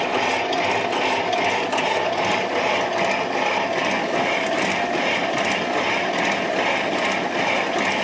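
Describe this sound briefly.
Varnamo metal shaper running, its ram stroking back and forth as the toolholder takes a cut on a steel block. It makes a steady mechanical clatter with regular clicks.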